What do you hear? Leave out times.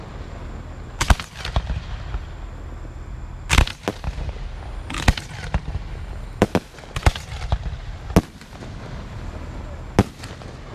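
Aerial fireworks shells bursting overhead: a string of about twenty sharp bangs at irregular intervals, with a low rumble between them.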